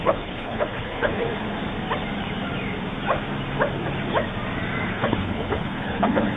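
Chukar partridges calling: short, sharp clucking notes that come irregularly, about once or twice a second.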